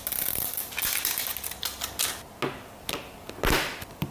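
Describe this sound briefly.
A smartphone, its charger and cable being handled on a wooden tabletop: several sharp knocks as things are set down or tapped on the wood.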